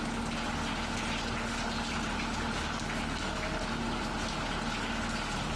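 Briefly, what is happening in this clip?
Skid-steer loader engine revving up and down as it works the stump.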